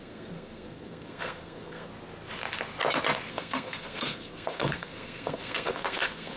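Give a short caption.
Cat biting, clawing and kicking a fabric kicker toy stuffed with silvervine on a slatted board.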